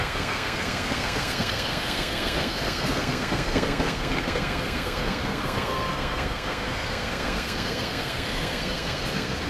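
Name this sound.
steam locomotive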